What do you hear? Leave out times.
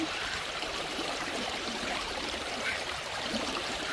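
Shallow river flowing steadily, with small splashes and sloshing as a cow tail is washed by hand in the water.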